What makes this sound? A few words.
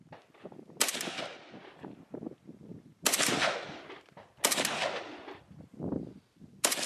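rifle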